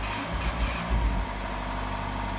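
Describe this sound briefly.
Swapped-in 2.2-litre turbocharged four-cylinder from a 1990 Dodge Daytona Shelby VNT idling in its new car, just started after the install.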